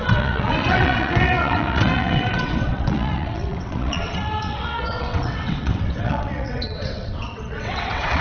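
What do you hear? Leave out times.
Basketball being dribbled on a hardwood gym floor during play, with indistinct voices calling out and echoing in the gym.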